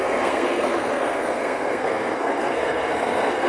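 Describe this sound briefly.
Freight train wagons rolling past close by, their steel wheels running steadily on the rails.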